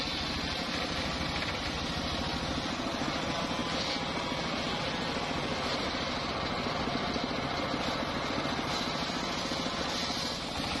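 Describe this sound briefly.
Large circular blade of a homemade saw bench ripping lengthwise through a teak log, running steadily under load for the whole stretch.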